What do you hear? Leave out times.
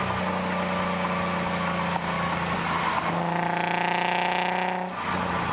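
Volkswagen Passat's 3.6-litre VR6 engine and custom exhaust droning steadily as the car drives, heard from inside the cabin.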